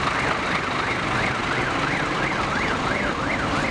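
A siren wailing in a fast up-and-down sweep, about two to three rises a second, over the low steady sound of an idling engine.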